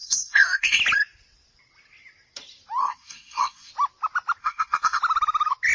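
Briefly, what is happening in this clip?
White-rumped shama (murai batu) singing loudly in a lure recording.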